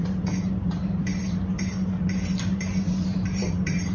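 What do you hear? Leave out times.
Forks clinking and scraping on plates during a meal, a scatter of short irregular clicks.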